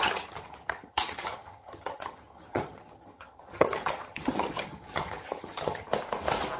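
Clear plastic wrapping crinkling as it is handled and pulled off, with irregular small clicks and taps.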